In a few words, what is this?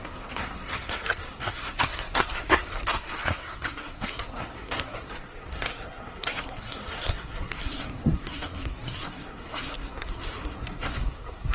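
footsteps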